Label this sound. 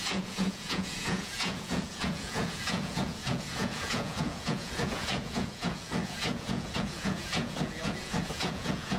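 steam locomotive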